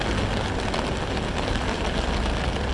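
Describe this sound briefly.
A vehicle engine idling, a steady low rumble under an even wash of street noise.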